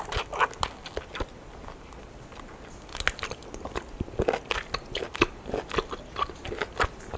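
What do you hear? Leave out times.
Close-miked mouth sounds of someone biting and chewing a large cooked octopus tentacle.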